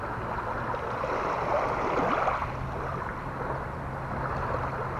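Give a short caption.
Small waves lapping at the water's edge on a gravel lakeshore, swelling now and then.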